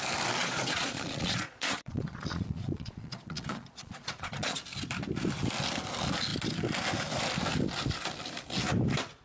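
Skateboard wheels rolling over rough asphalt, with repeated sharp clacks and knocks of the board hitting the ground and a wooden box top.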